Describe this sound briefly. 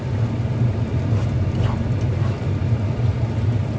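Sautéed shrimp paste sizzling in an oiled frying pan while a wooden spatula stirs it, with a few light knocks of the spatula on the pan.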